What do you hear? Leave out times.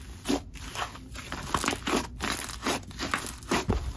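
Cloud cream and icy slime with a fluffy snow-butter texture being kneaded, stretched and pressed by hand.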